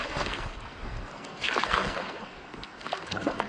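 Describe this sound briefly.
Paddle strokes in river water: irregular splashes over a steady wash of water.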